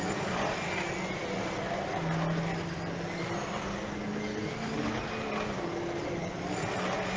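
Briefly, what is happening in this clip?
Electric slot car motors whining as several cars lap the track, the pitch rising and falling again and again as they speed up and slow down, over a steady low hum.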